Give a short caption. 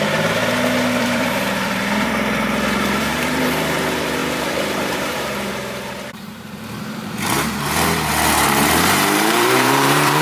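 Off-road 4x4's engine revving up and down again and again under load.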